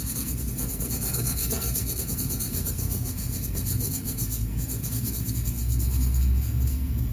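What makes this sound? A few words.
pencil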